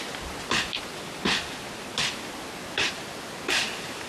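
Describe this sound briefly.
A blade chopping at tree branches to cut goat fodder.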